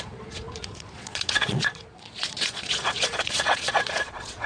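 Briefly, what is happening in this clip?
Stone pestle grinding and scraping garlic, shallots and salt against a stone mortar (ulekan on cobek) in quick rubbing strokes.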